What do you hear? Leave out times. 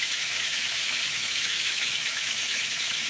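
Breaded lionfish shallow-frying in hot oil in a cast-iron skillet: a steady sizzle.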